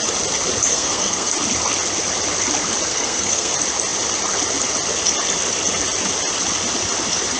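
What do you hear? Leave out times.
Shallow creek water running steadily over riffles, with a steady high-pitched note underneath.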